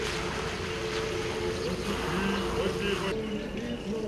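Group of voices in an Orthodox procession singing a church hymn, holding long notes, heard from a distance under rough wind noise on the microphone that drops away suddenly near the end.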